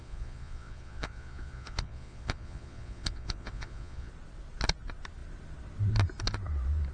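Riding noise from a moving bicycle: a low wind and road rumble with irregular sharp clicks and rattles scattered through it, and a couple of heavier low buffets past the middle.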